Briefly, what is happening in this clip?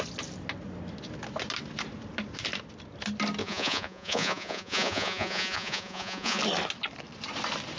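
Plastic bottles and plastic bags crinkling and clacking as they are handled and stuffed into a mesh bag in a dumpster: a run of sharp crackles.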